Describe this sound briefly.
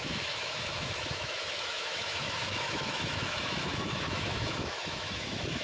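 Britannia-class steam locomotive 70000 Britannia pulling away, heard out of sight as a steady roar without distinct exhaust beats, with wind gusting on the microphone.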